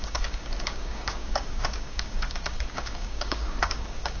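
Typing on a computer keyboard: a quick, irregular run of keystrokes, several a second, over a steady low hum.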